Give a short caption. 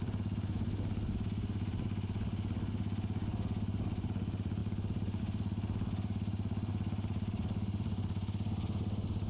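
Sierra Cars 700R buggy's engine idling steadily, a low even drone with no revving.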